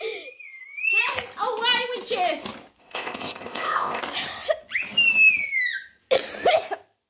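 A toddler's high-pitched squeals and laughter while playing, with an adult laughing along; two long falling squeals, one at the start and one about five seconds in, between breathy bursts.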